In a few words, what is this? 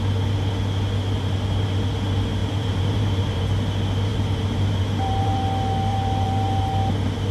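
turboprop airplane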